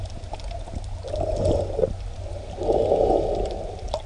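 Muffled underwater water noise on a submerged camera: a steady low rumble with two swells of bubbling and sloshing, about a second in and again about three seconds in, and a few faint clicks.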